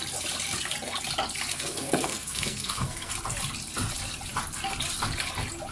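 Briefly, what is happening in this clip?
Water running and splashing over a plastic electric-fan grille as it is rinsed by hand, with frequent light knocks and clicks of the grille.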